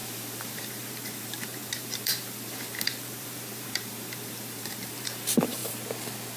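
Scattered small clicks and ticks of rubber loom bands being stretched and hooked onto the plastic pegs of a Rainbow Loom, with one louder short thump about five and a half seconds in.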